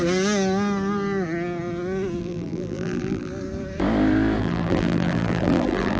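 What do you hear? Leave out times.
Dirt bike engines revving up and down as the bikes are ridden around a motocross track, the pitch rising and falling with the throttle.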